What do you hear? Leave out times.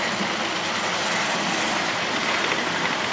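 OO-gauge model train running along the layout's track.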